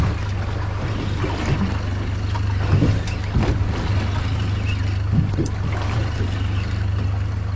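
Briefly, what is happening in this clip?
Boat engine idling with a steady low hum.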